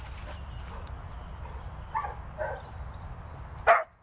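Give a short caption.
Water splashing as a dog paws and stamps in a paddling pool.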